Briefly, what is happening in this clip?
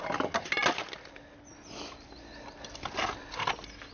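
Knocks and clatter of rusty metal scrap being handled.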